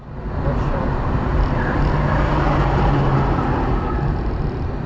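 Steady engine and road noise of a moving car, heard from inside the cabin, with a low hum throughout.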